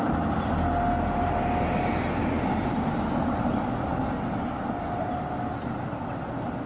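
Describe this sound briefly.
Street traffic: cars driving through an intersection.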